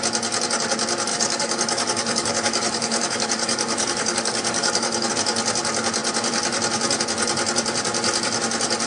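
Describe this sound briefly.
Mini lathe running steadily while turning a Delrin bar with a carbide insert; its motor and gear train give an even whine with several fixed tones.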